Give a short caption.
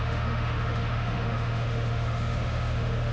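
John Deere skid-steer loader's diesel engine running steadily under load as the machine drives.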